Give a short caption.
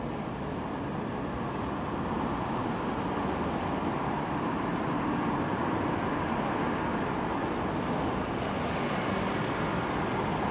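City street traffic noise, with cars passing steadily on the road beside the pavement.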